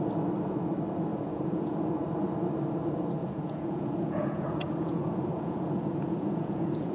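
Steady, distant rumble of a McDonnell Douglas MD-83 airliner's Pratt & Whitney JT8D turbofan engines passing overhead at altitude, with short high bird chirps repeating every second or so and a single click about four and a half seconds in.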